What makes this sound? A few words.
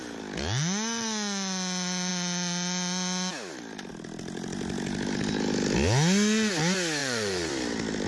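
chainsaw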